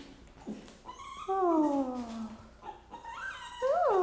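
Small black-and-tan puppy whining: one long falling whine about one and a half seconds in, then a few shorter whines that rise and fall near the end.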